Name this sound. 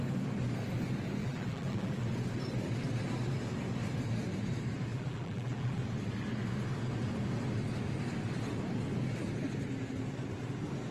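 freight train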